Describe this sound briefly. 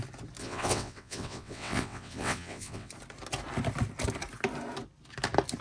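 Plastic sleeve pages of a photocard binder crinkling and rustling as they are handled and turned, with many small irregular clicks and taps.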